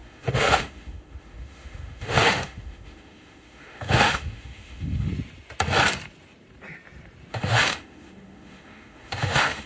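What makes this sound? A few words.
snow shovel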